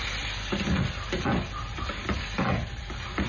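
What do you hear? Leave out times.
Pork pieces sizzling in a hot frying pan as they are stir-fried, with a steady hiss.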